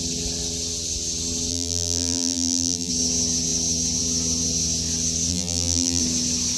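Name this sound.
cicada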